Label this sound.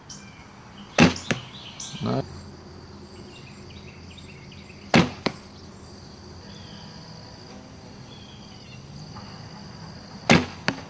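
bow and arrow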